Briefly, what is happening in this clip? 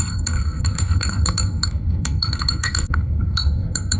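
Glass stirring rod clinking quickly against the inside of a glass beaker while stirring copper(II) chloride crystals to dissolve them in water, in two long runs of ticks.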